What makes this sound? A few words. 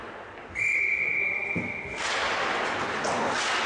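referee whistle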